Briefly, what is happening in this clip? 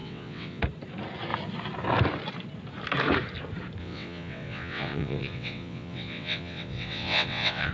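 Knocks, thumps and wet scraping as a large blue marlin is cut up and its flesh pulled apart on wooden boards.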